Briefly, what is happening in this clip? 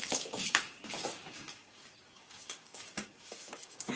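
A child getting up from a sofa and hurrying off: scattered light footsteps, knocks and clothing rustle.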